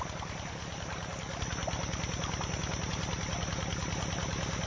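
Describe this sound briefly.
Mini diesel engine running steadily, driving a belt-driven water pump, with a fast, even chugging and a thin high whine.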